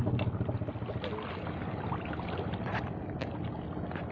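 Shallow estuary water lapping and washing over a submerged stone ledge, with wind on the microphone. There are a couple of light clicks a little after halfway.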